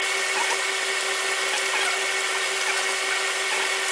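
A steady machine hum with a constant low tone over an even hiss.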